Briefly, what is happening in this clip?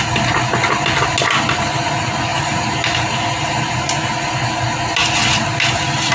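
A utensil scraping and tapping against a mixing bowl in bursts of quick clicks as thick marshmallow-fluff filling is scraped out into a pie crust, over a steady hum.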